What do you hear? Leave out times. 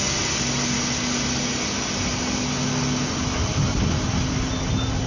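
Strasburg Rail Road No. 90, a 2-10-0 steam locomotive, venting steam.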